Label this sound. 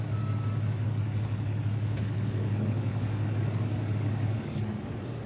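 reversing alarm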